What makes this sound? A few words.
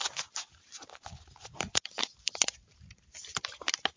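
dog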